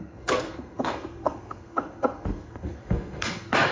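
Plastic pet food bag crinkling in sharp crackles as a cat noses and tugs at it, loudest in a longer rustle about three and a half seconds in.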